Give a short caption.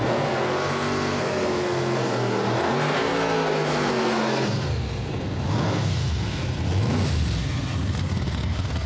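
Drag-racing Camaro's engine revving hard.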